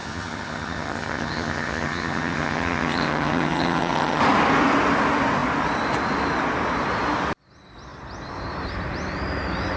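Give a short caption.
Road traffic: cars passing one after another, each swelling and fading, with a few faint bird chirps.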